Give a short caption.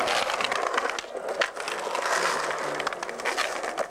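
Skateboard rolling on concrete paving: a steady rumble of the wheels, broken by many short sharp clacks and knocks of the board and trucks.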